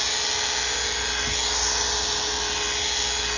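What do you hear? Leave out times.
Corded electric dog clippers with a number 10 blade and a number 2 guide comb running in a steady hum as they cut through a doodle's wavy coat.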